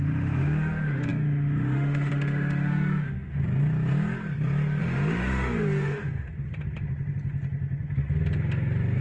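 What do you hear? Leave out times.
Side-by-side UTV engine running and revved again and again.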